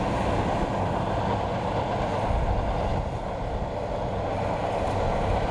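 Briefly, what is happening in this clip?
Shantui crawler bulldozer working: its diesel engine runs steadily under load and its steel tracks roll as it pushes soil and stone.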